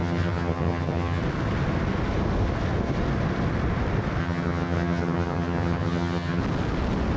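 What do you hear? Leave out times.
Kawasaki Ninja ZX-10R's inline-four engine running at a steady speed, buried under heavy wind rush on the microphone.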